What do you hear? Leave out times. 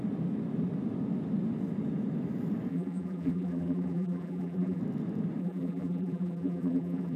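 Steady cabin noise inside an Airbus A320-family airliner taxiing: an even hum of the jet engines and the cabin air system, with no change in power.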